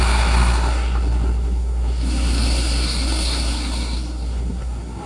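A person breathing slowly in and out through the nose: two long, soft breaths with a short pause between, over a faint steady low hum.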